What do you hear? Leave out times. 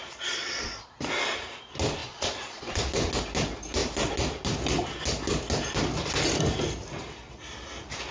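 Gloved hook punches landing on a chain-hung RDX punching bag.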